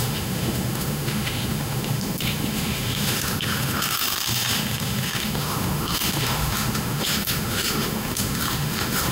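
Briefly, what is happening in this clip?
A person chewing a crusty bread-roll salami sandwich: faint chewing and crunching.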